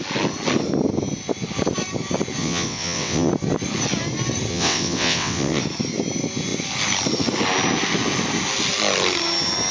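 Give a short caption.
Align T-Rex 470LM electric RC helicopter flying 3D manoeuvres: a high, steady whine from its motor and gears that dips briefly and recovers again and again as the head is loaded, over a steady rushing noise.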